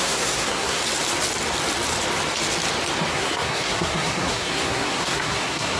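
Eating fried chicken: tearing and chewing, with small mouth clicks and crackles scattered over a steady background hiss.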